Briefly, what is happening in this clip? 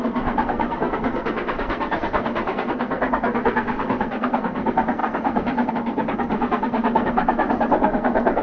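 Harz narrow-gauge steam locomotive working a train uphill under heavy exhaust, heard at a distance.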